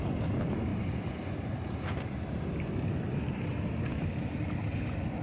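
Wind buffeting the microphone: a loud, steady low rumble with no breaks.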